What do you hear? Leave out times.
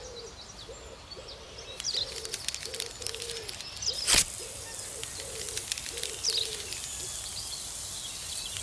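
A small paper packet of cement being torn open and the powder poured onto a sand pile.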